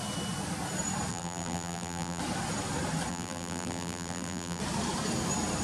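Steady outdoor background noise, a low rumble with a faint hiss over it and no clear calls; it cuts out to silence for about half a second near the end.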